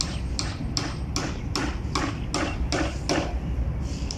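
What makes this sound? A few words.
dog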